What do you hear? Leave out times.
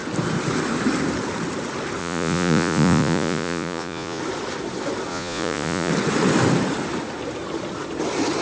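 Waves washing in.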